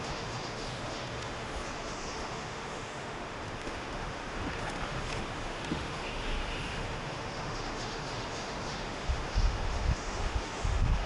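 Steady outdoor hiss of a calm river with songbirds singing runs of short, quick, high chirps, once early and again later. Low rumbling comes in near the end.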